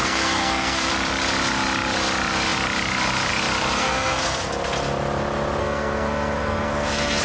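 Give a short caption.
Engine running steadily.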